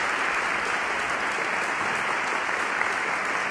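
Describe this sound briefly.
Audience applauding.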